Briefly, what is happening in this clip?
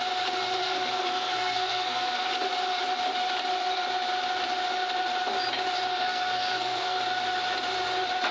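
Cylinder-honing machine running, its hone turning and stroking inside a freshly sleeved cylinder bore of a Mitsubishi 4D31 diesel block to bring it to piston clearance.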